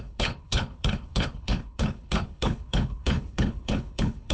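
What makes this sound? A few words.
hammer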